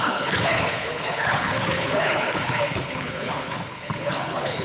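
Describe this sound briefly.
Balls bouncing and thudding on a sports-hall floor now and then, among the overlapping chatter of a group of people, with the echo of a large hall.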